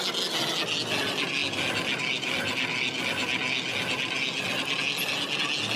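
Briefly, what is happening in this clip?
Manual lathe cutting the hub face of a large spoked gear blank: a steady rasping scrape of the tool on the metal, with a fast ticking texture.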